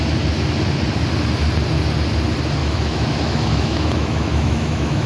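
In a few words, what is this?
car engine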